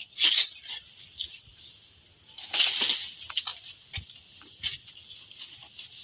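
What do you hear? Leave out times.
Leafy brush and stems rustling and snapping in irregular bursts as they are pulled and hacked with a machete, with sharp cracks and chops among the rustling.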